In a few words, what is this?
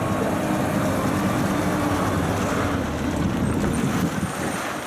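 truck engine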